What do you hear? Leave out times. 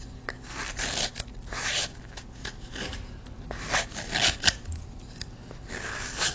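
A knife blade shaving a block of Colift gym chalk (magnesium carbonate): repeated short, dry scraping strokes in quick succession as thin crumbly flakes peel off the block.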